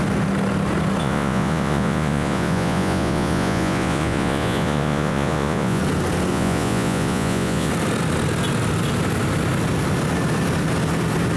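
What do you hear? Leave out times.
Motor scooter engine running at a steady, even pitch while riding slowly in traffic, over a constant rush of road and wind noise.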